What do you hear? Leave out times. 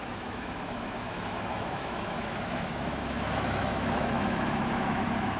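Street traffic.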